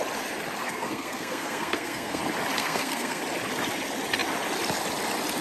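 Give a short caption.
Shallow creek water rushing steadily over rock ledges, with light splashes from hikers' boots and trekking poles as they wade through.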